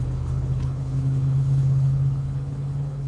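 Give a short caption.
A steady low hum of a running motor or engine.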